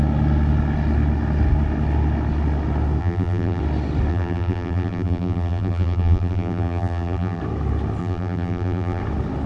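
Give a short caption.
A propeller aircraft flying past.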